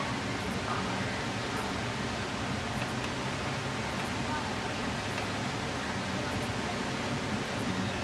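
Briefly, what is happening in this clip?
Steady hiss of outdoor ambience on a cricket field, with faint distant voices in it.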